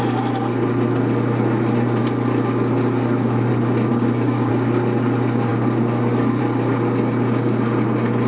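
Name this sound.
lathe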